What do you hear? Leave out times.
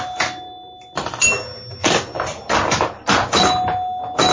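Bally Old Chicago electromechanical pinball machine in play: scoring chimes ringing over the clatter of score reels and relays and the thunks of flippers and bumpers.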